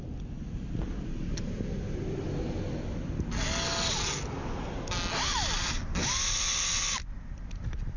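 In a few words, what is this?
cordless drill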